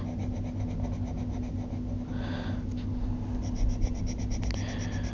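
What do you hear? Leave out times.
Black colour pencil shading on paper: quick back-and-forth scratching strokes that come in runs and pause briefly, over a steady low hum.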